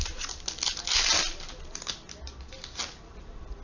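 Trading cards and foil card-pack wrappers rustling and crinkling as they are handled, in a few short bursts, the loudest about a second in.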